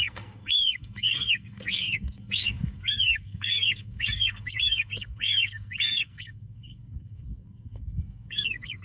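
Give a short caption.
A group of ducklings and goslings peeping.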